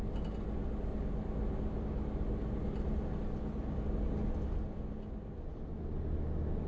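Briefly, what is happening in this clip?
Hino heavy truck's diesel engine running steadily under way, heard from inside the cab with road noise.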